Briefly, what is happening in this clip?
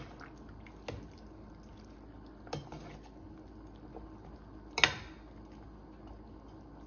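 Pechay leaves and stems being handled into a pot of simmering broth, with faint crunching and liquid sounds over a steady low hum. A metal ladle clinks sharply against the pot several times.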